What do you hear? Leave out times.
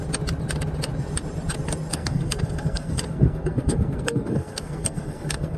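Quick, irregular metallic clicks of a steel socket being spun by hand on a bulldozer bolt, over a steady low engine hum.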